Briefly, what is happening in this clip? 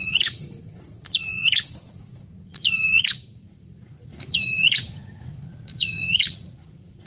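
Ashy tailorbird (prenjak kepala merah) calling.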